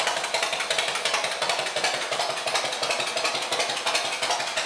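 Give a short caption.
After a few faint clicks.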